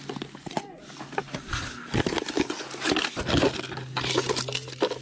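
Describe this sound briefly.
Cardboard box of a Coleman Peak 1 camp stove being pulled open and handled: rustling cardboard and packaging with scattered clicks and knocks as the stove is taken out.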